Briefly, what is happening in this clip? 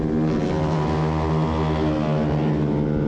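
Onboard sound of a Bajaj Pulsar 250 race motorcycle's single-cylinder engine running hard and steady at racing speed, over a rush of wind noise.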